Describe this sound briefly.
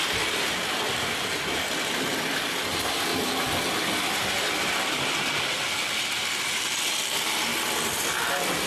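O-gauge toy electric train running around a tinplate track layout, a steady rattling hum of the motor and wheels on the rails.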